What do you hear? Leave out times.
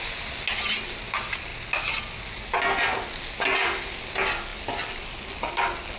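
Two metal spatulas scraping and clacking on the steel top of a Blackstone flat-top griddle, stirring and tossing a shrimp, vegetable and noodle stir-fry.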